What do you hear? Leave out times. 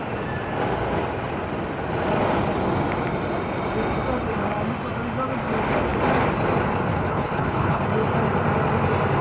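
Inside an Ashok Leyland Stag minibus moving through traffic: its engine running under road noise, with people talking.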